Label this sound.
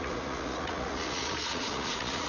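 wall clock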